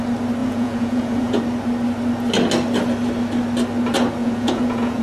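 Light metal clicks and taps, about seven of them spread through the middle, as a steel whirligig blade is handled and set against its hub on the workbench, over a steady hum.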